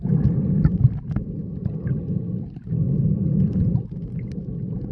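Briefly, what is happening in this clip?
Muffled underwater noise picked up by a camera held under the sea while snorkelling.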